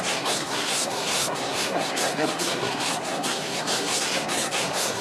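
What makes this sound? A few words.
scrubbing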